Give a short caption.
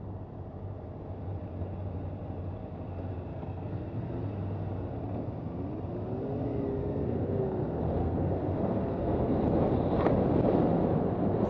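Wind rushing over the microphone of a Honda CB400 Super Bold'or motorcycle on the move.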